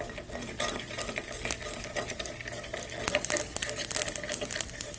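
Mustard seeds crackling and popping in hot ghee in a cast-iron skillet while a wooden spoon stirs them, the pops coming thicker in the second half. The crackle is the sign that the seeds are fully heated and ready for the next ingredient.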